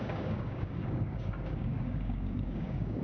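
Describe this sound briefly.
Diesel dump truck engines running with a steady low rumble, mixed with wind on the microphone.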